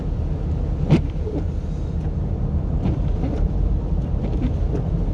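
Inside a moving car: steady low rumble of tyres and engine on the road. There is one sharp knock about half a second in.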